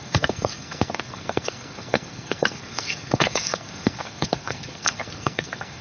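Birch firewood being split into kindling and handled: a sharp strike right at the start, then irregular wooden knocks and clatters as split pieces are picked up and set down.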